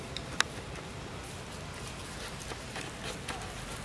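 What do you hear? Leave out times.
Dry leaf litter crackling and rustling under a macaque's footsteps.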